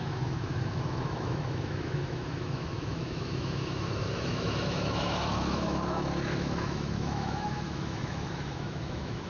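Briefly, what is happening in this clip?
Road traffic.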